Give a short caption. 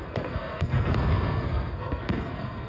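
Aerial fireworks bursting.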